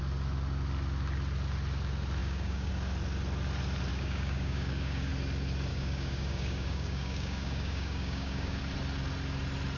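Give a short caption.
A semi truck's diesel engine running steadily at low revs, a constant low drone, as the rig is maneuvered slowly.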